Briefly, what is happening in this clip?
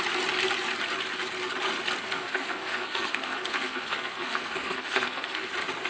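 Industrial electric meat and bone grinder running, grinding raw chicken and fish with their bones: a steady motor hum under rough grinding noise.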